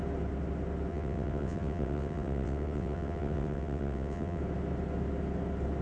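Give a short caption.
LiAZ-5292.65 city bus under way, its engine and drivetrain making a steady drone.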